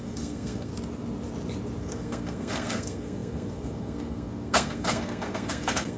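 Knife cutting small pieces off a Scotch bonnet pepper held over a bowl of flour: a scatter of short, crisp, scratchy snicks, the loudest about four and a half seconds in.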